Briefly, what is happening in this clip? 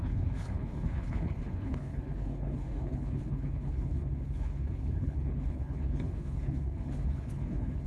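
Cabin noise of a diesel passenger train under way: a steady low rumble of running gear and engine.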